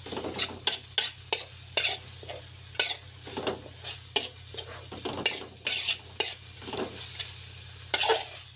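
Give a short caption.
A spatula scraping and knocking against a metal wok in quick, irregular strokes as instant noodles are stir-fried until dry, with a sizzle of frying underneath.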